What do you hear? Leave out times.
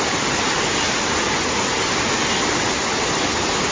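Steady rush of a flooded, muddy river.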